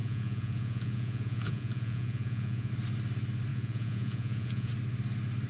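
Steady low mechanical hum with a fast, even pulse, from a machine running in the room. A few faint light clicks of small model parts being handled sound over it.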